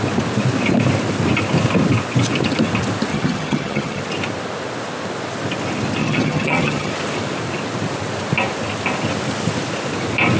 The sound of wind in the vegetation and an old metal signpost announcing the name of a vine field.